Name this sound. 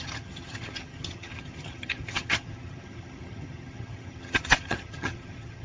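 food wrapper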